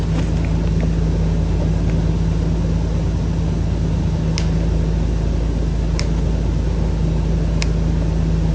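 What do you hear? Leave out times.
Small scissors snipping loose threads from a sneaker's stitching: a few scattered sharp clicks.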